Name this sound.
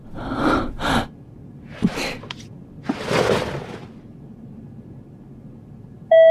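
breathing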